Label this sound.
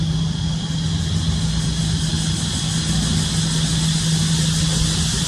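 car engine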